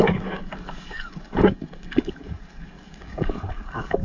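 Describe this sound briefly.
Muffled, irregular knocks and clicks heard through a camera underwater.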